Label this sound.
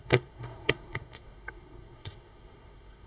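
screws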